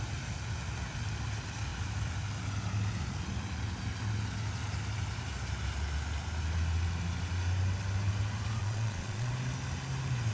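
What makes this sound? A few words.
engine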